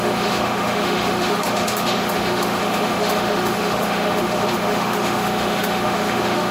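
Steady low hum with faint, scattered bubbling ticks from food simmering on the stove.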